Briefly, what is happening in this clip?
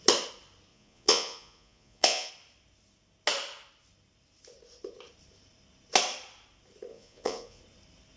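Large kitchen knife chopping into a coconut's fibrous husk.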